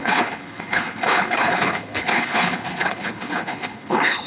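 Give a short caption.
Steel coil springs clicking and rattling against each other as a bundle of springs, smaller ones threaded inside a large one, is handled and turned over: about a dozen light metallic clicks.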